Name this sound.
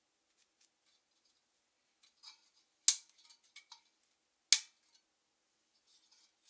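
fan clip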